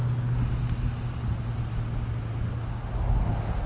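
Road traffic on a nearby highway: a steady low rumble with a constant low hum underneath.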